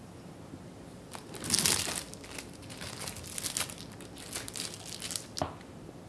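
A plastic sheet crinkling and rustling as it is peeled off a strip of rolled, chilled tart dough, loudest about one and a half seconds in. A single light tap comes near the end.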